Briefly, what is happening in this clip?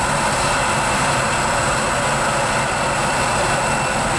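Boeing 737-800's CFM56-7B turbofan engines at takeoff thrust: a steady jet roar with a faint high whine, holding level as the jet rolls down the runway and climbs away.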